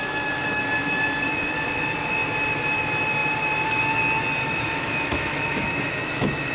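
Electric lift motor of a motorhome's drop-down overhead bunk running with a steady whine while the bed is lowered. A few knocks come near the end, and the motor winds down with falling pitch and stops.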